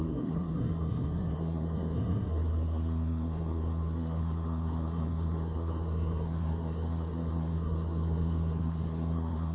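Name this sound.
light aircraft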